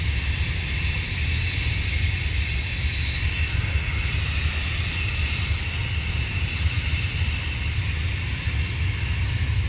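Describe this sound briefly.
Steady rumble and hiss of a long train of Herzog ballast hopper cars rolling past on the tracks.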